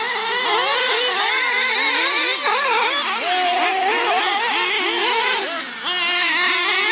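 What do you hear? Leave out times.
Several nitro RC cars' small glow engines racing, their high-pitched whines overlapping and revving up and down constantly as the cars accelerate, brake and jump.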